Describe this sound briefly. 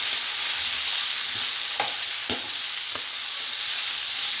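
Carrots, green peas and onions frying in a nonstick pan: a steady sizzle, with a spatula stirring and scraping the pan now and then.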